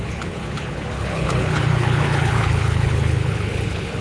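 A few sharp clicks of the payphone's metal keypad buttons being pressed. From about a second in, a passing vehicle's low rumble swells and then fades.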